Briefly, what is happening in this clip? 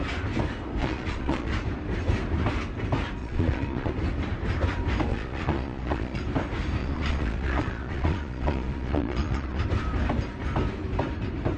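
A long train of BCNHL covered freight wagons rolling past close by, wheels and bogies clattering on the rails in a steady run of rapid clicks and rumble.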